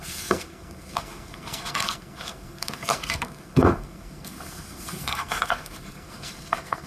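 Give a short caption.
Kitchen utensils, bowls and cutlery clinking and knocking irregularly during baking.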